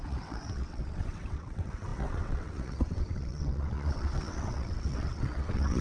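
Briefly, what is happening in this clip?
Heavy wind rumble on the microphone over the rushing and splashing of rough seas as a Contessa 26 sailboat drives through breaking waves, with spray thrown across the deck.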